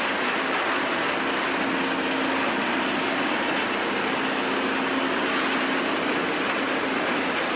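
Steady, loud machine noise of a PET preform production floor with Husky HyPET 400 injection-moulding machines running: a constant hiss with a steady low hum underneath.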